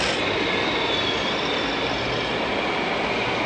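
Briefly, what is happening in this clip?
Radio-controlled scale model trucks and construction machines running: a steady mechanical rumble.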